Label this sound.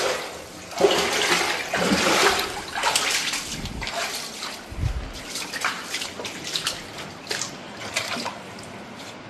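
water splashing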